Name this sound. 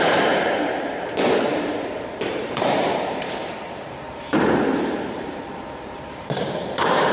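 cricket ball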